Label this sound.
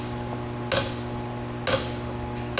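kinetic sculpture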